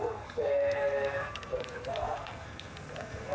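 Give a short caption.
Outdoor background noise with faint, distant talking.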